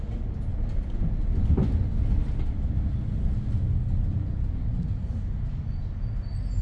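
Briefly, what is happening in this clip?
Hyundai New Super Aerocity city bus on the move, heard from inside the cabin: its C6AF CNG engine and the road noise make a steady low rumble.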